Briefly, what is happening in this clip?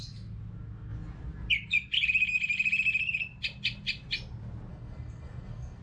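Orange-headed thrush (anis merah, Geokichla citrina) singing.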